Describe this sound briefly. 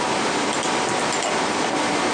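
Scattered light clicks of a computer mouse and keyboard, single and in quick pairs, over a steady background hiss.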